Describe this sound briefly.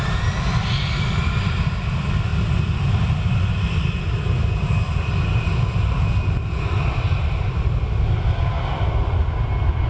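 Boeing 777-300ER's two GE90-115B turbofans running at low thrust as the airliner taxis onto the runway: a deep rumble under steady high whine tones.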